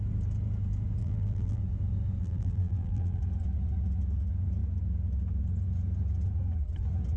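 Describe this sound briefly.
Off-road vehicle's engine running steadily as it drives slowly along a rough, muddy dirt trail, heard from inside the cab, with clicks and rattles from the bumpy ground.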